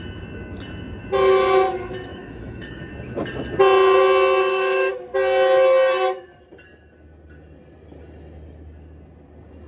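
Commuter train's diesel locomotive sounding its horn: one short blast about one and a half seconds in, then two longer blasts, each a chord of several tones. The locomotive and its bi-level coaches then rumble past close by.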